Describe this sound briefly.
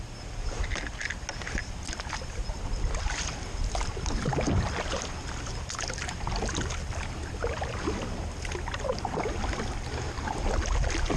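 Kayak paddling: a paddle dipping and splashing in calm river water at an irregular pace, with scattered sharp clicks and low knocks of the paddle and gear against the plastic hull.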